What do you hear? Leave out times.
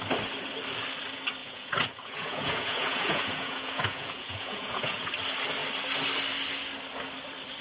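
Water rushing and splashing along the hull of a sailboat under way at sea, with wind, as a steady noisy wash.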